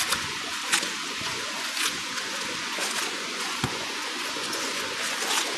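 River water flowing steadily, heard from close by on the bank. A few short clicks and one sharp thump about four seconds in cut through it.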